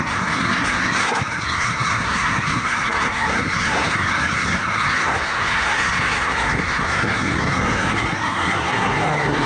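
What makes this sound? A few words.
rook flock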